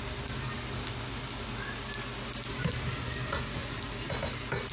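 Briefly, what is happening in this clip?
Irregular light clicks and taps of a serving utensil as browned ground beef is spooned onto a cheese-topped tortilla on a griddle, over a faint steady hum.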